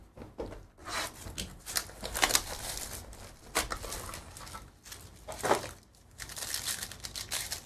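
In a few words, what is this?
card pack wrapper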